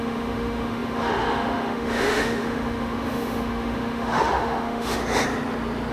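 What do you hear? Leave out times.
A person breathing close to the microphone.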